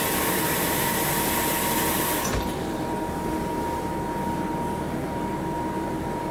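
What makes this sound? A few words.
water tap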